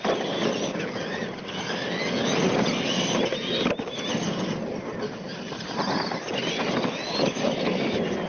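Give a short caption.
Radio-controlled monster trucks racing on dirt: their motors and gears whine, the pitch rising and falling with the throttle.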